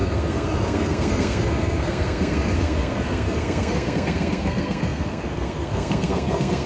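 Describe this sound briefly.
Freight train cars rolling past, with steady rolling noise and steel wheels clicking over the rail joints.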